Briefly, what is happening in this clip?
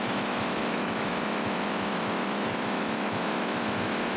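Laminar flow hood's blower running, a steady even rush of filtered air, with a few faint small clicks of handling.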